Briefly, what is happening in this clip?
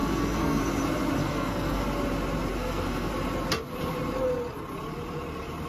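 2017 JCB 3CX backhoe loader's diesel engine running.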